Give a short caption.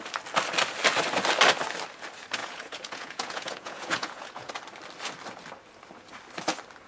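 Four-week-old Welsh Springer Spaniel puppies at play.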